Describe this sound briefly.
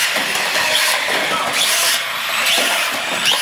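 Radio-controlled trucks racing on a concrete floor: a steady mix of motor whine and tyre noise, with a few short rising whines as the trucks speed up.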